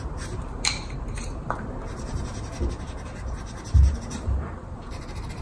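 Coloured pencil strokes scratching faintly on sketchbook paper, with scattered light clicks of the pencils and a few dull low bumps, the clearest about three and a half seconds in.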